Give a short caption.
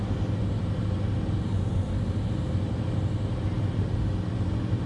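A road vehicle travelling steadily at speed, heard from on board: a constant low engine drone mixed with tyre and road noise.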